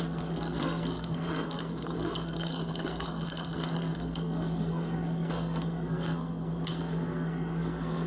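Crunchy rice cracker being chewed with the mouth close to the microphone, in short crackly crunches over a steady low hum, with a sharp click about six and a half seconds in.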